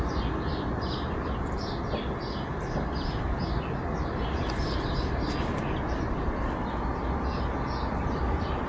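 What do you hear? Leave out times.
A small bird chirping.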